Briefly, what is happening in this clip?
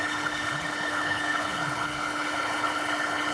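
CNC router spindle running at speed with a steady high whine while its bit engraves a wooden board, with lower tones that come and go and glide up and down in pitch as the head moves along the cut.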